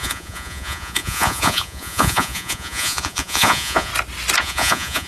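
Soft paper rustles and light taps as the pages of a paper notebook are smoothed flat and turned, with one sharper rustle near the end.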